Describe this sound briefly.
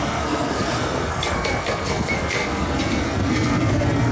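Wheel loader dumping a bucket of rock into a mining haul truck: rocks clattering into the steel bed over the noise of diesel engines.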